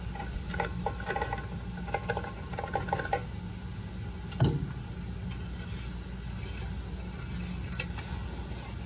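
Dried parsley and a grill's dehydrator tray being handled: a run of small clicks and crackles, then a single loud knock about four seconds in, over a steady low hum.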